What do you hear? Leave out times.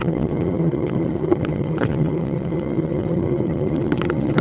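Bicycle riding noise from a bike-mounted camera: a steady hum of tyres rolling and wind, broken by frequent sharp rattling clicks from bumps.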